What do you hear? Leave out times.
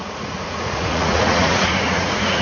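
Great Western Railway diesel multiple unit running through the station at speed. Its rush of wheel and engine noise.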